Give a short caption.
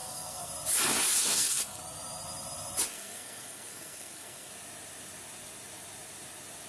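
Numatic Henry HVR160 vacuum cleaner with a newly replaced motor, switched on for a test run: the motor spins up to a steady whine, with two loud bursts of rushing air and a few clicks.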